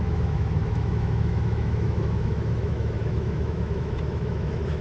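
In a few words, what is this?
truck engine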